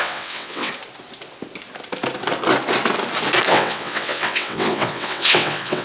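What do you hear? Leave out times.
Cardboard box being unpacked by hand: packing tape cut and torn off, cardboard flaps pulled open, and packing material crinkling, in irregular rustles, tears and a few sharp snaps.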